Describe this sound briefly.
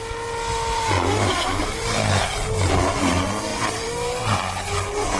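MSH Mini Protos electric RC helicopter flying aerobatics: the motor and rotor whine keeps sliding up and down in pitch as it manoeuvres, with whooshing blade noise on the harder moves.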